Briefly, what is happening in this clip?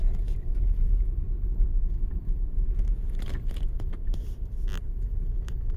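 Vehicle cabin noise from driving slowly over a rough dirt two-track.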